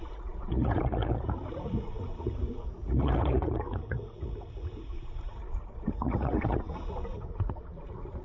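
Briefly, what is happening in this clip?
Underwater sound picked up by an action camera in its waterproof housing.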